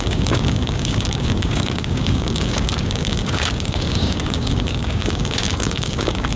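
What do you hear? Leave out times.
A large open campfire of piled dry branches burning, with a dense run of sharp crackles and pops.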